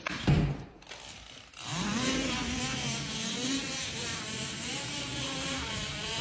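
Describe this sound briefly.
Drywall taping tools working on walls and ceiling joints: an automatic taper running paper tape along a joint and a blade cutting across tape. The result is rubbing and scraping with a wavering whir, in several separate stretches broken by abrupt cuts.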